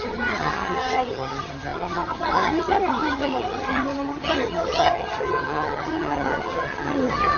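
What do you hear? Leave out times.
Children chattering and calling out over one another, with adult voices among them.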